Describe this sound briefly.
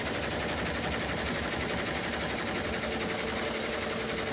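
Ricoma RCM1232C two-head, 12-needle commercial embroidery machine stitching at speed: a fast, dense needle clatter over a steady motor hum.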